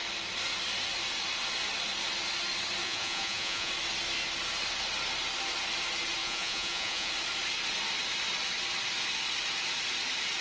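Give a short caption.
Band sawmill cutting lengthwise through a teak log: a steady, loud hissing of the blade in the wood over the running motor. A few sharp knocks sound late on.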